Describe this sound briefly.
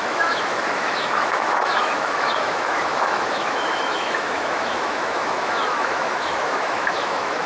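Outdoor ambience with birds calling.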